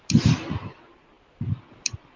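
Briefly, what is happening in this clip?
Soft, irregular thumps and a few sharp clicks close to a computer microphone, with three breaths, while handwriting is drawn on a computer whiteboard with a pen or mouse.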